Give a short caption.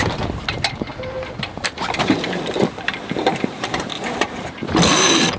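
Wind buffeting the microphone on a sailboat under way in a gust, with scattered clicks and knocks from rigging and deck gear.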